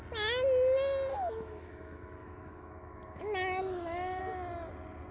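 A young child crying out in two long, wavering wails, one about half a second in and a louder-then-fading second one about three and a half seconds in, over a steady low rumble.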